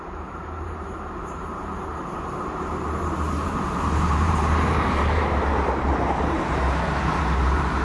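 Electric multiple-unit passenger train approaching and passing: wheel and rail noise swells, loudest about halfway through, then holds.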